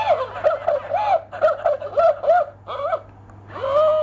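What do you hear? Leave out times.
Interactive plush toy dog's built-in speaker playing recorded puppy yaps in quick runs.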